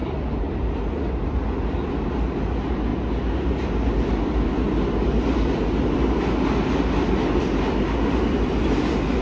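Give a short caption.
R68A subway train pulling out of the station, its motors and steel wheels running on the rails and fading a little.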